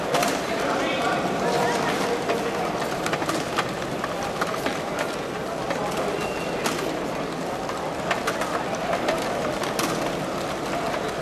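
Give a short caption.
Indistinct voices of several people talking at once in a large hall, with scattered small clicks and knocks.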